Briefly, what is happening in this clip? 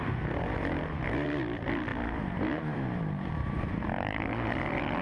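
Kawasaki KX450F's single-cylinder four-stroke engine heard from on board the racing bike, its pitch repeatedly climbing and dropping as the throttle opens and closes through corners and gear changes.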